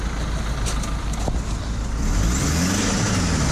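Mercedes Sprinter diesel van engine running during a hydrogen carbon clean. It idles at first, then from about two seconds in is revved up and down repeatedly in a steady rhythm.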